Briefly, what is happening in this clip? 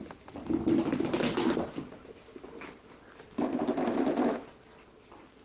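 A puppy at play.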